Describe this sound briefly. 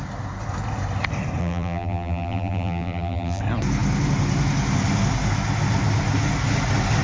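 The LSX 454 V8 of a 1972 Oldsmobile 442 Cutlass running.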